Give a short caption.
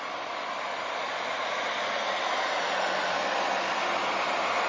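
British Rail Class 150 Sprinter diesel multiple unit pulling away from a station.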